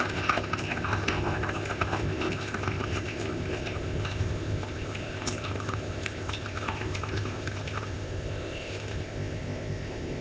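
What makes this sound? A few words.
liquid pouring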